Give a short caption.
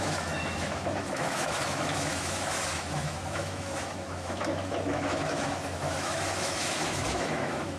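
Excavator's diesel engine running steadily while a wooden house is torn down.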